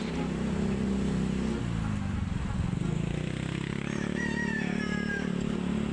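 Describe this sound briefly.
Motor vehicle engine running close by.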